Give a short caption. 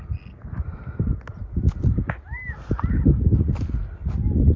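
Footsteps crunching irregularly on a dirt and mud shoreline.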